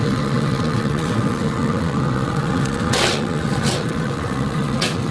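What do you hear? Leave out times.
Steady low rushing noise of a pellet grill running hot for direct searing, with a steak cooking under a steel steak press.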